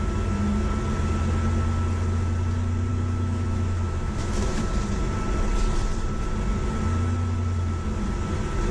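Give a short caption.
Bus engine and drivetrain heard from inside the bus as it drives, the engine note rising and falling several times with the gear changes under a steady high whine.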